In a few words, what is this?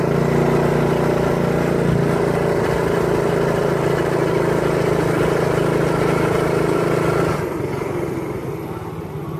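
motorcycle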